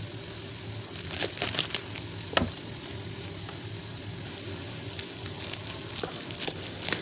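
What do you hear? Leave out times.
Knife cutting through plastic-wrapped blocks of tempeh on a plastic cutting board: the wrapping crinkles and crackles in several short bursts as each cut goes through.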